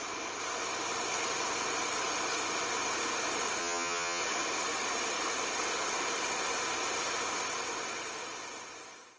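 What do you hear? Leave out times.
Laser engraving machine running: a steady, even fan-like noise over a low hum, with a few faint ticks.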